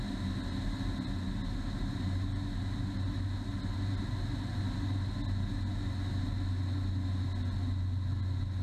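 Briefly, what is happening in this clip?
Aeronca floatplane's piston engine and propeller running steadily in flight, a continuous drone heard from outside the cabin.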